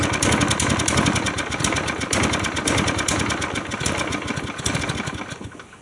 Sound effects > Other mechanisms, engines, machines
oilburner sputter
2007 era Briggs & Stratton Quantum 65 starting, sputtering and stalling. Recorded with my phone.